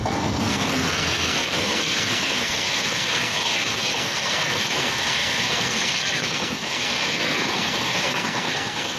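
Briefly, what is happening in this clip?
Express train of LHB passenger coaches, hauled by a diesel locomotive, passing at speed close by: a loud rush of wheels on rails with a clickety-clack over the rail joints.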